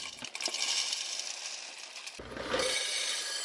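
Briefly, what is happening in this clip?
Whole coffee beans poured from a bag, clattering into a glass jar in a dense rattle.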